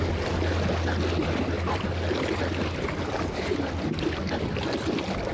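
Choppy river water lapping against the rocks of the bank, with wind and a low steady rumble that fades about halfway through. A few faint knocks sound over it.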